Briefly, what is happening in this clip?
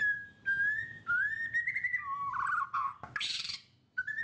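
White-rumped shama singing: a quick run of varied whistled phrases broken by sharp clicking notes, ending in long, level whistles.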